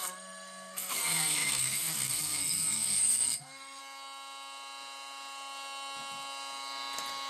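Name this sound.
rotary tool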